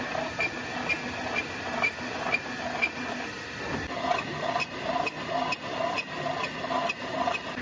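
Large metal lathe turning a big steel shaft, the cutting tool scraping through the metal with a steady grinding noise that pulses about twice a second.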